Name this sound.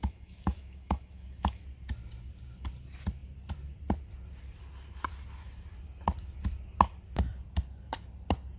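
mortar and pestle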